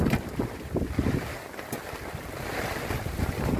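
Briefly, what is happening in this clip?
Rain and gusty wind buffeting the microphone, a rushing noise that swells and dips.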